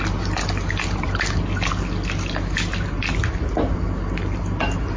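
Thick pig-blood stew (dinuguan) in a stainless steel pot, stirred with a wooden spoon while it cooks: irregular wet pops and squelches, about two or three a second.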